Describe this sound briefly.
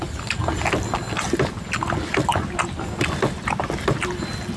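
Close-up eating sounds of someone eating rice by hand: irregular wet chewing and lip smacks, many quick clicks in a row.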